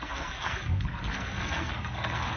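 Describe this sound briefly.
Legs in rubber waders wading through shallow river water.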